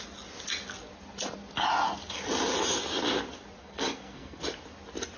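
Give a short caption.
Close-miked wet chewing and sharp mouth clicks while eating a broth-soaked piece of fried egg from a bowl of spicy rice noodles.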